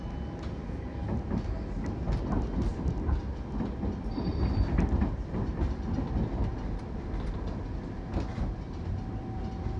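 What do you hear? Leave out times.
Alstom Citadis Dualis tram-train running along the line: a steady low rumble of wheels on rail with scattered clicks and knocks, and a faint, slightly wavering whine.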